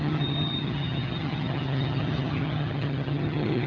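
Road traffic with a motor vehicle's engine running steadily close by, a low even hum.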